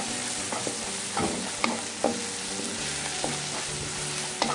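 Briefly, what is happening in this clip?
Ground chili-and-garlic spice paste with bay leaves sizzling in hot oil in a non-stick wok while a wooden spatula stirs it, scraping and tapping the pan at irregular moments. This is the sauté stage, frying the paste until it wilts.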